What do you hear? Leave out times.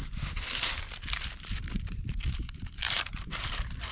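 Irregular crunching and scraping in snow, with a steady low rumble underneath.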